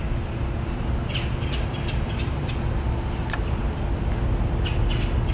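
Birds chirping, a few short calls about a second in and again near the end, over a steady low outdoor rumble, with one sharp click about three seconds in.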